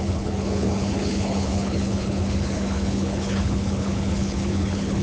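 Steady drone of an airliner at the gate during boarding: a constant hum with a strong low tone over a deeper rumble.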